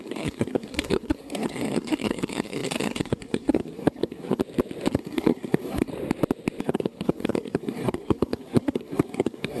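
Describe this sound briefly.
Fireworks display heard at close range: a dense, unbroken barrage of bangs and crackles from aerial shells and ground-fired fountains going off in quick succession.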